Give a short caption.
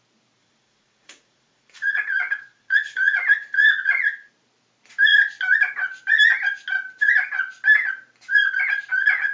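Cockatiel chirping and warbling in runs of quick whistled notes, in several bursts with short pauses between them, singing at its own reflection in a mirror.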